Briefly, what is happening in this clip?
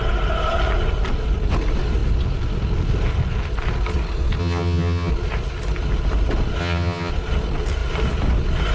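Bicycle with knobby tyres riding a dirt forest trail.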